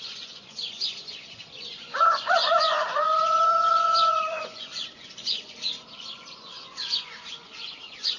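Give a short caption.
Small birds chirping busily and continuously.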